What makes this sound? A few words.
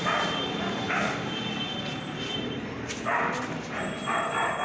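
dog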